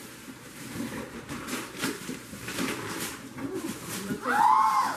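Wrapping paper rustling and tearing as gifts are unwrapped, a run of crackling sounds. Near the end, a loud high-pitched excited squeal that rises and falls, with the child's face showing delight.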